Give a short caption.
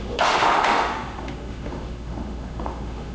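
Dancers' shoes stepping and shuffling on a hall floor, echoing in the large room.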